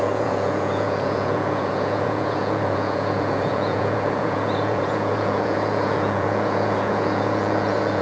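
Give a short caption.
A motor running steadily at one constant pitch, with faint short high chirps scattered above it.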